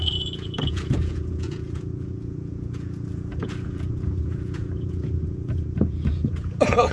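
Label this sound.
engine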